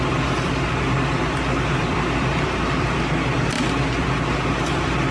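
Steady low mechanical hum of an indoor appliance, with one short sharp click about three and a half seconds in.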